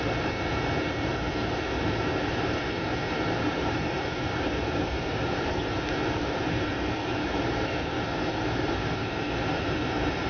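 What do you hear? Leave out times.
Airliner cabin noise heard from inside the cabin during the flight: a steady drone of engines and rushing air, with a few faint whining tones held throughout.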